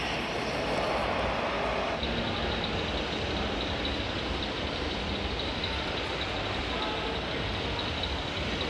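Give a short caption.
Steady hall din of crowd chatter mixed with the running of radio-controlled model trucks.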